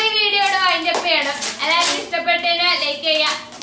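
High-pitched children's voices calling out in drawn-out, wavering tones, with several sharp hand claps among them.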